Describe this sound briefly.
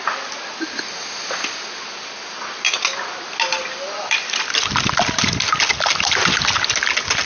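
Wire whisk beating a yellow mixture in a glass bowl.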